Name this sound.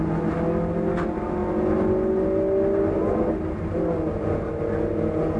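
car engine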